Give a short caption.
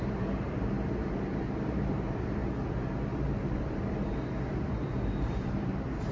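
An R142 subway train standing at the station platform.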